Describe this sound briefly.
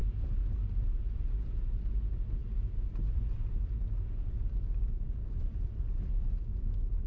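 Car driving through city streets: a steady low rumble of road and engine noise.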